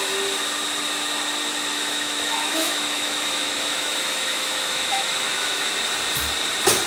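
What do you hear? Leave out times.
Robot vacuum cleaners running: a steady whirring hum with a low, even tone, broken by a few short knocks.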